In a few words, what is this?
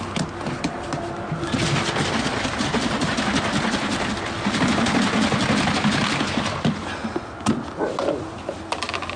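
pouring liquid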